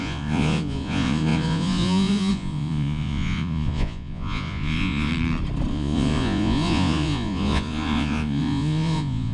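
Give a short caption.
Motocross dirt bike engine heard from on board, its pitch climbing hard and falling back over and over as the rider accelerates, shifts and rolls off through the track's corners, with knocks and wind noise mixed in.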